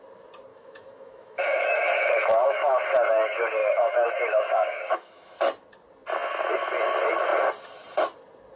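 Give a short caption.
FM amateur transceiver receiving the ISS voice repeater downlink: about five short transmissions of noisy, hard-to-understand speech, each cutting in and out abruptly with a squelch burst as it closes.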